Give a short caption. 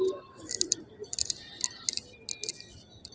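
Straight razor scraping over the skin of a woman's cheek and sideburn, cutting the facial hair in a series of short, crisp scratchy strokes, several in quick succession, close to the microphone.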